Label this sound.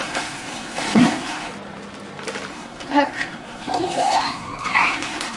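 baby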